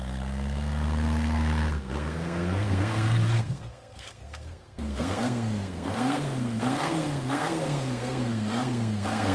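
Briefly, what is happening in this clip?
An off-road competition vehicle's engine revving hard, its pitch climbing and dropping.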